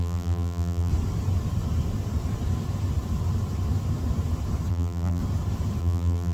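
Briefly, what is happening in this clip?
Jacuzzi jets running: water and air churning and bubbling with a steady low rumble.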